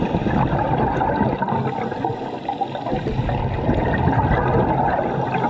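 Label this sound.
scuba bubbles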